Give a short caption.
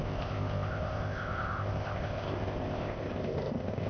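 Go-kart engine running at racing speed, its pitch rising and falling steadily with the revs through the corners.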